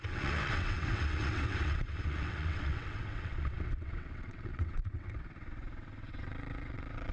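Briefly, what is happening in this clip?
Off-road motorcycle engine revving up and easing off again and again, pitch climbing through the gears, with a heavy steady low rumble underneath.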